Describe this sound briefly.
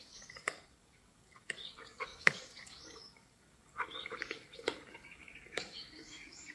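Cats eating from a bowl: scattered sharp crunches and clicks of chewing, with faint bird chirping in the background.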